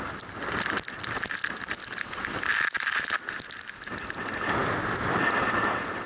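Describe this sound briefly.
Storm at the sea's edge: gale-force wind and breaking waves washing over rocks, with rain and spray crackling against the microphone.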